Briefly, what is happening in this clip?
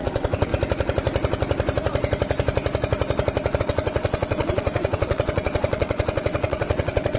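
Single-cylinder diesel engine of a portable generator set running steadily with a fast, even chugging beat, powering a submersible borewell pump.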